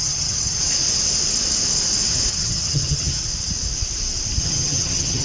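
Steady, high-pitched chorus of insects in grassland and forest. From about two and a half seconds in, a louder low rumble of gusts buffets the microphone for a couple of seconds.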